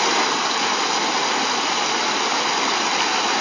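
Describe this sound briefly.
Steady rush of a mountain stream and waterfall pouring over rocks.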